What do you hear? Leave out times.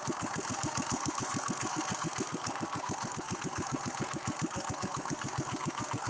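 Honda single-cylinder four-stroke small engine idling steadily at an even, unchanging speed, its firing pulses sharp through an open bent exhaust pipe fitted in place of a muffler.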